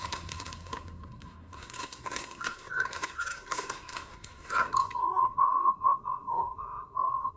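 A crinkly plastic snack wrapper being torn open and handled. A man whistles a simple tune in short held notes alongside it, growing clearer after about five seconds as the crinkling stops.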